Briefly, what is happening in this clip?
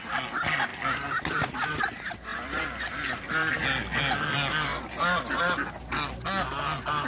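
A flock of domestic geese honking, many calls overlapping at once.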